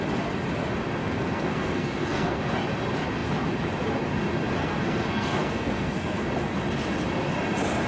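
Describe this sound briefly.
KCSM diesel freight locomotive sounding its horn.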